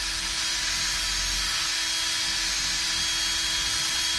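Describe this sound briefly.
Cordless drill running against the wall, drilling in.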